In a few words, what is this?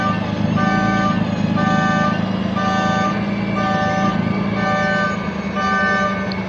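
tow truck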